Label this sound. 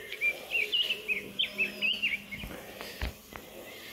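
bird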